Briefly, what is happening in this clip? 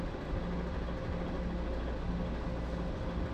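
Steady hum of office air conditioning: an even rushing noise with a low rumble and a faint steady tone, unchanging throughout.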